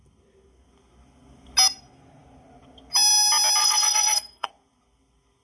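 Yaesu FT5D handheld radio's speaker playing back a recording of DTMF tones: a short beep about one and a half seconds in, then a steady tone lasting about a second and a half, both carrying a high-pitched squeal. The squeal is the squeaking defect that shows up when DTMF is sent while the radio is recording. A brief click follows the long tone.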